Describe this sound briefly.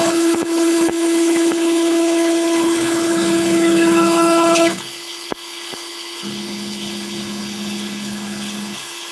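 Spindle motor of a mostly printed CNC (MPCNC) router running a cutting job in a wooden board, a steady whine with a lower stepper-motor tone coming and going.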